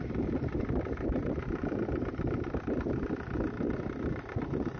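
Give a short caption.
Small outboard motor running on an inflatable dinghy under way, with children's voices over it.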